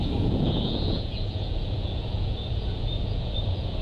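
Small birds chirping, short high calls repeating every second or so, over a steady low rumble of background noise.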